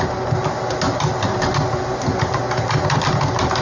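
Typing on a computer keyboard: an irregular run of quick keystroke clicks.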